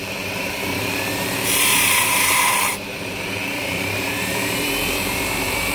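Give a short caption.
Workzone mini bench grinder switched on and running steadily, with five short loud bursts of grinding as a small cupelled silver-gold button is pressed against the grinding wheel.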